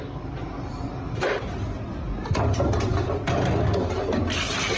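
Kitchen handling sounds: a couple of sharp knocks, then clattering as bell peppers and a steel bowl are handled in a stainless-steel sink. Water starts running into the sink near the end.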